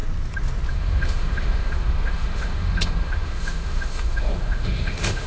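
Steady low rumble of traffic from cars at a curb, with a small high beep repeating about three times a second throughout and a sharp click near the end.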